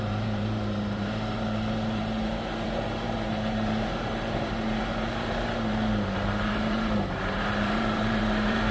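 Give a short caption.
Mitsubishi light trucks' diesel engines labouring up a steep, broken incline: a steady low engine drone.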